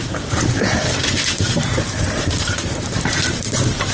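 Leafy greens picked over by hand on a woven plastic sack: soft rustling of leaves and sack with scattered small snaps and ticks as stems are broken.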